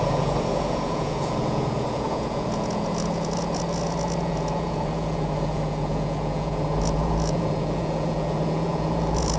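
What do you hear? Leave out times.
Steady engine and road drone heard inside a truck's cab while driving on a freeway.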